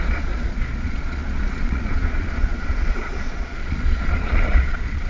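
Wind buffeting the microphone with a steady low rumble, over the hiss of sliding down a bumpy snow run.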